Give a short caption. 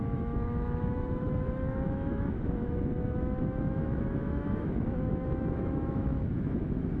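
Kawasaki ZX-10R's inline-four engine under acceleration, its pitch climbing in long steady rises and dropping back at each of several upshifts. Wind rushes over the microphone.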